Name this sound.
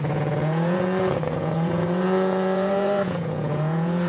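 car engine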